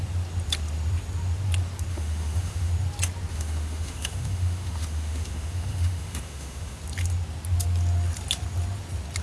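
Boiled mud crab being eaten by hand: irregular sharp clicks and crunches of shell being cracked and picked apart, with chewing, over a steady low hum.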